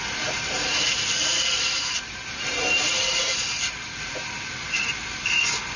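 Bandsaw running, its blade cutting through small blocks of hardwood in several short cuts, each cut a hiss that starts and stops over the steady hum of the saw.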